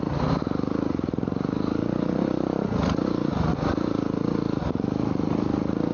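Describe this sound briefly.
Yamaha WR250R dual-sport's single-cylinder four-stroke engine running on a dirt trail, its pitch rising and falling with the throttle, with clatter and knocks from the bike over rough ground.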